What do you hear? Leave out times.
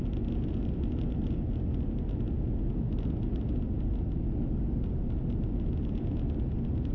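Airbus A350-900's Rolls-Royce Trent XWB engines heard inside the cabin on the takeoff roll.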